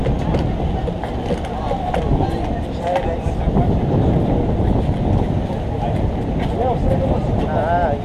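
Steady low rumble of wind buffeting the microphone, with people's voices in the background.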